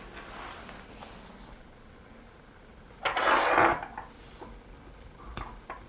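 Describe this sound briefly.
Blue micro hobby servo whirring in several short bursts as its gear motor drives the horn.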